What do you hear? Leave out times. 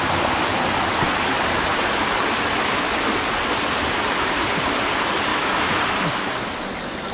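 Rocky mountain stream rushing over boulders, a steady rushing of water.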